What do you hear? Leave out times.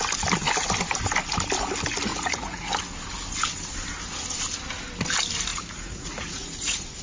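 Water poured from a plastic jug onto raw rice in a small metal pot, and the rice swished and rubbed by hand as it is washed.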